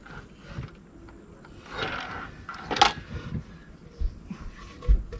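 Handling noises of a square timber post being shifted on and lifted off a mitre saw's table: a short scraping rub, then one sharp wooden knock about three seconds in, and a few small knocks near the end.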